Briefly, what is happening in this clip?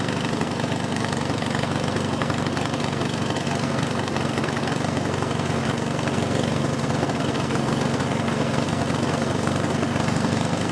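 Zenoah Titan 62 two-stroke gasoline engine of a giant-scale model plane on a ground test run, fitted with a Chinese ignition. It runs steadily at low throttle.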